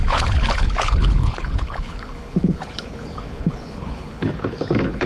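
A hooked black drum thrashing and splashing at the water's surface beside a kayak as it is grabbed by hand. The splashing is heaviest in the first two seconds, then gives way to scattered smaller splashes and knocks as the fish is lifted out.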